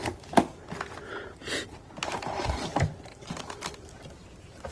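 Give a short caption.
Plastic-wrapped Donruss Optic football card packs crinkling and rustling as they are pulled from a cardboard box and stacked on a table, with light taps as they are set down.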